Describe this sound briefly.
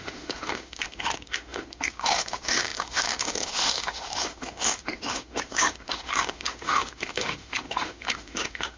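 Crispy deep-fried chicken skin being bitten and chewed: a rapid, irregular run of crisp crunches.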